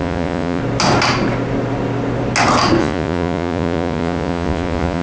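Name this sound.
metal tools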